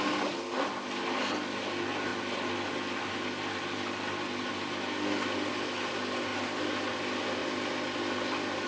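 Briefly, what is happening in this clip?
Samsung WF8804RPA front-loading washing machine turning its drum slowly, with a steady motor hum as the wet laundry tumbles.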